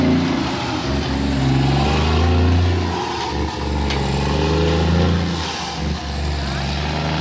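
Diesel engine of a Freightliner Argosy cab-over semi-truck pulling away past the camera, a strong low engine note under load. The note breaks off briefly twice, a little before halfway and about three-quarters through, as the truck changes gear.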